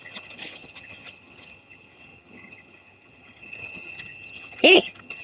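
Buffalo and bullocks walking along a dry dirt track, their hoof steps faint, over a steady high-pitched tone that drops out for a moment in the middle. A single short, loud call with rising pitch cuts in about four and a half seconds in.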